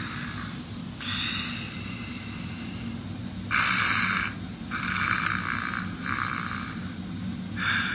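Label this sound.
model train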